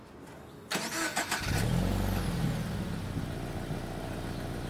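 Subaru BRZ's 2.0-litre flat-four with the stock exhaust on a warm start. The starter cranks briefly about a second in, the engine catches with a short rise in revs, then settles into a steady idle.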